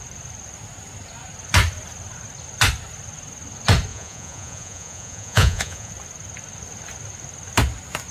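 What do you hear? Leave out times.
Axe chopping into a standing tree trunk.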